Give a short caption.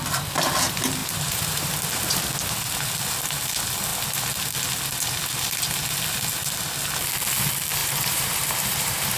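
Steak frying in a pan on a wood stove.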